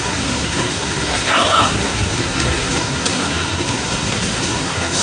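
Steady low background rumble, with one short shouted call from a man's voice about a second in.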